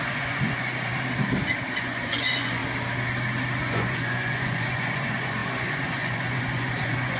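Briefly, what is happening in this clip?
A 36-inch industrial ceiling fan running steadily at speed, its motor giving a steady low hum. A few sharp clinks sound over it.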